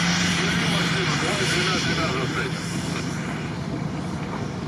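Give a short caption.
Off-road vehicle engines running in a steady drone as one vehicle tows another through snow.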